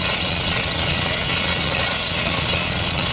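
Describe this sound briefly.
Truck-mounted water-well drilling rig running steadily while air-drilling a borehole, its engine and drilling gear making a loud, even din with a steady high whine over it.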